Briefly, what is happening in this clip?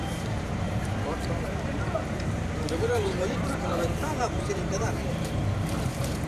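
Tractor engine running steadily at low speed while it drags a harrow over the dirt track, with people's voices talking on and off over it.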